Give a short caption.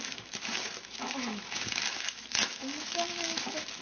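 Red gift wrapping paper crinkling and crumpling as a present is torn open by hand, an irregular run of rustles and crackles.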